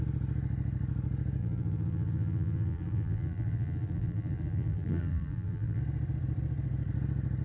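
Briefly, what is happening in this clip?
A 2017 Ducati Panigale 1299S's 1285 cc Superquadro V-twin, breathing through a full Akrapovic titanium exhaust, runs steadily at low revs.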